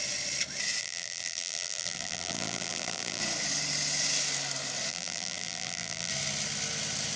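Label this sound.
car engine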